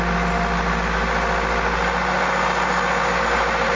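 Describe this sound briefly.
Mitsubishi Fuso Canter dump truck's diesel engine idling.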